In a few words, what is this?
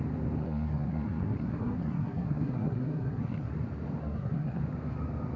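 engine rumble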